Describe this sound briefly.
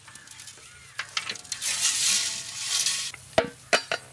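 Fried boondi (small gram-flour droplets) poured from a large vessel into a big metal pot.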